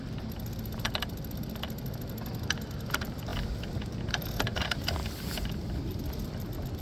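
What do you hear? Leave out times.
Bike-share bicycle rolling along a city street: a steady low rumble with frequent light rattles and clicks.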